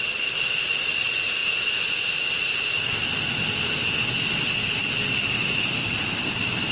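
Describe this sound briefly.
F-15 Eagle's twin turbofan engines running at ground idle: a steady high-pitched turbine whine.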